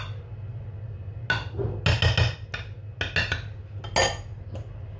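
Metal spoon clinking and knocking against a glass baking dish and bowl: a string of sharp taps, closest together about two seconds in.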